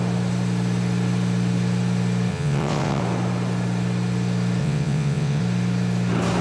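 A steady, loud, low mechanical hum with a short whooshing swell about every three and a half seconds.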